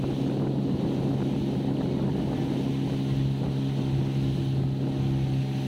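Small motorboat's engine running steadily at cruising speed, a constant low drone.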